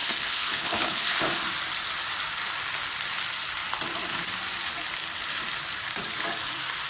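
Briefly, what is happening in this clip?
Chicken pieces frying in masala and oil in a metal kadai, sizzling steadily. A metal spatula stirs and scrapes them.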